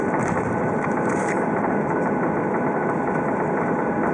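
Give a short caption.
Steady cabin noise of a Boeing 737-800 taxiing, heard from a window seat over the wing: the CFM56-7B engines running at taxi power, a steady whine over an even rumble, with a few faint clicks in the cabin.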